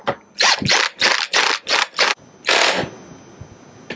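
Hand ratchet driving a bolt at the seat-console hinge: a quick run of about seven ratcheting strokes, roughly three a second, stopping about three seconds in.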